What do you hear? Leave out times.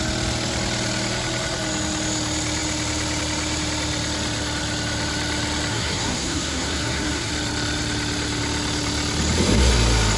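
Kia Sportage 1.6 GDI petrol four-cylinder engine idling steadily.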